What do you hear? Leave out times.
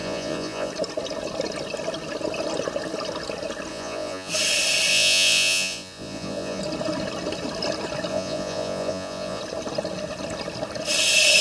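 Scuba diver breathing through a regulator underwater.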